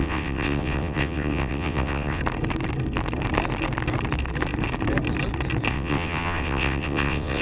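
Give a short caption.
Handcycle rolling along a road: a steady low rumble of tyres and road with constant small rattles from the frame, and wind on the microphone.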